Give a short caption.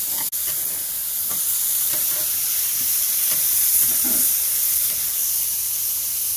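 Chicken thighs sizzling over high heat on the grate of a Char-Griller Akorn kamado grill.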